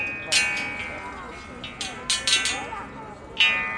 Castello, Venezia, Italie - Arsenale
Sound Installation at the Biennale Arsenale, Zoom H6